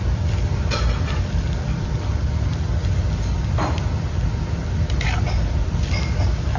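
A metal spoon stirring and scraping fried rice around a non-stick frying pan, with several sharp clinks where the spoon strikes the pan. A steady low rumble lies underneath.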